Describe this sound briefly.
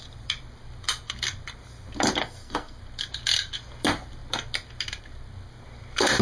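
Scattered light clicks.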